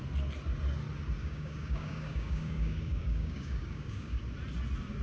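A motor vehicle running close by over a low, uneven rumble of street traffic.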